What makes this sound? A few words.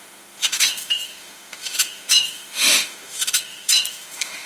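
stone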